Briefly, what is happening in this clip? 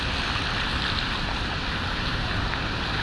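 Steady outdoor ambience of a flooded street: a constant hiss of traffic and water, with a faint steady high hum underneath.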